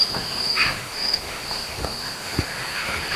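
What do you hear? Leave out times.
Crickets chirring faintly in one steady high trill, with scattered soft clicks and rustles.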